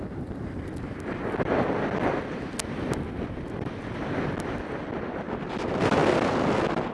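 Wind rushing over a camera microphone on a moving skier, with skis hissing and scraping over packed snow. The noise swells twice, about one and a half seconds in and again near the end, as the skier turns.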